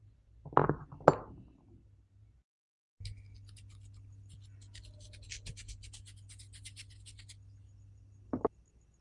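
Ground pepper sprinkled by hand over raw pork cutlets on a wooden cutting board: a quick patter of fine ticks from the falling grains. Before it come two sharp clinks, and near the end there is a single tap.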